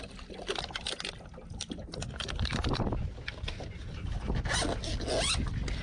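Water poured from a plastic bottle into a plastic bowl at the start, then rustling, scraping and clicks of gear being handled on the boat deck, over a low wind rumble on the microphone.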